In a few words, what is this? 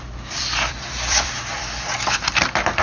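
book pages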